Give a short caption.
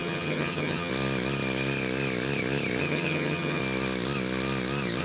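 Small petrol engine of a CY80 mini power tiller running under load while its sabre-blade rotary tines till the soil.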